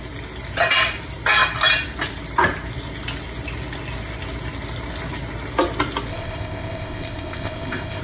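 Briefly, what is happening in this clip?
Food frying in a nonstick pan with a steady, faint sizzle.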